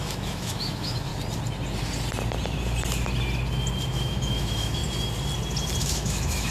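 Outdoor ambience: birds chirping over a steady low rumble, with a few sharp clicks about two to three seconds in.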